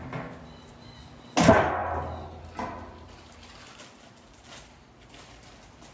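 A loud, sudden metallic clank from the spout cap latch on a steel jerry can, about one and a half seconds in, dying away over about a second. A smaller knock follows, then the crinkling of a plastic bag handled in the hands.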